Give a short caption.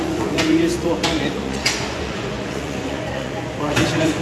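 People talking, with a butcher's knife working a pork cut on the counter and sharp knocks of the blade against the board now and then.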